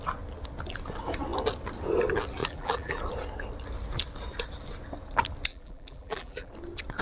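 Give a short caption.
A person eating close to the microphone: chewing and biting fried fish and rice eaten by hand.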